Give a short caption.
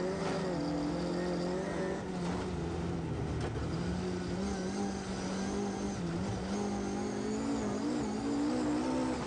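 Toyota Starlet rally car's engine running hard at high revs, heard from inside the car, with the revs dropping and rising again a few times. A few short knocks sound over it.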